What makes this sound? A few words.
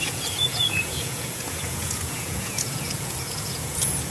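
outdoor ambience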